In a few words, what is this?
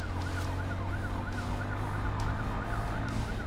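siren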